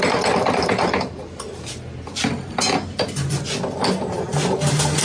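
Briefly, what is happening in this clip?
Metal clicking and knocking from a bench vise being cranked tight by its handle.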